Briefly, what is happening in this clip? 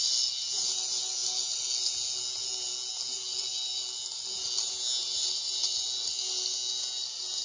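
Ardesto LSH-Y1 electric fabric shaver running continuously as it is passed over a knit sweater, its spinning blades cutting off pills: a steady motor hum with a bright hiss over it.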